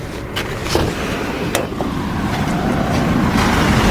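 A van's sliding side door being worked by hand: a few sharp clicks and clunks from the handle and latch, then a rising rush of noise as the door slides open, over a steady vehicle rumble.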